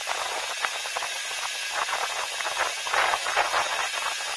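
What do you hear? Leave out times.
Fine paintbrush dabbing fabric paint onto a cloth shawl: many light scratchy ticks over a faint steady hiss.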